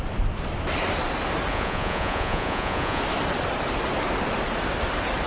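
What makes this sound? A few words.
ocean surf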